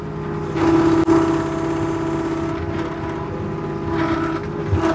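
Excavator engine and hydraulics running steadily as the bucket drags dirt along a trail, getting louder under load for a couple of seconds from about a second in, with one sharp click.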